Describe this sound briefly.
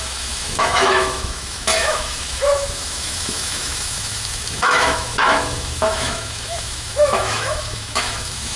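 Potato, bacon and vegetable hash sizzling on a Blackstone steel flat-top griddle, with a metal spatula repeatedly scraping and clacking against the griddle plate as the food is turned.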